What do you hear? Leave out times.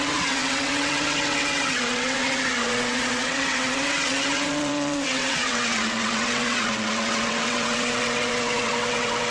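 A BMW 325's straight-six engine held at high revs through a burnout, the revs wavering a little, over the loud hiss and squeal of spinning rear tyres.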